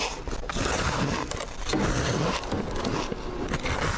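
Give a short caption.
Close-up crunching of packed freezer frost and soft white ice being bitten and chewed: dense, loud crackling crunches, one after another.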